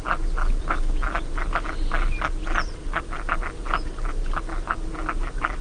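Red-breasted merganser calling: a fast series of short, rasping croaks, about four a second, over a steady low rumble.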